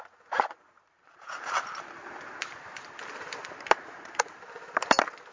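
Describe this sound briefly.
An electric airsoft rifle firing two full-auto bursts of rapid, even shots.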